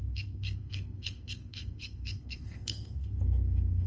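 Locking adjustable wrench's knurled worm screw turned by thumb: a run of light metal clicks, about three or four a second. About two and a half seconds in comes one sharper metallic click, then a low handling rumble.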